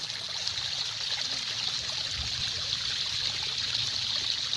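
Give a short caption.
Muddy stream water rushing and splashing over rocks in a small cascade, a steady hiss of flowing water.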